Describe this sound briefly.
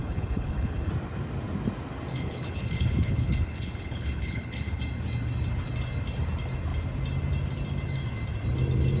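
Freight train rumbling past a grade crossing.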